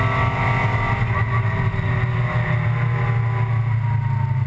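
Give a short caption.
Alfa Romeo 156 GTA race car's 3.2-litre V6 heard from inside the cockpit at racing speed, its note climbing under full throttle and dropping at gear changes and lifts, over a steady loud drone of wind and road noise.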